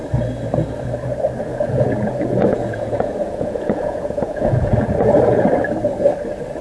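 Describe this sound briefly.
Underwater sound of a diver breathing on an IDA-59M closed-circuit rebreather.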